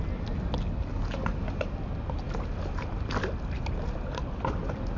Sete, Quai Vauban
Sète, Quai Vauban
Sète, France, 9 July